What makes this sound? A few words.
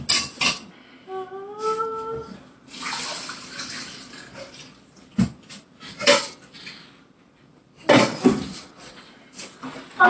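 dishes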